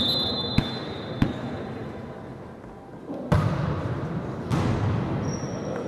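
Sounds of a school volleyball game. A referee's whistle blast fades out in the first couple of seconds, then the ball is struck sharply twice. About halfway through, a louder stretch of noise from players and spectators begins.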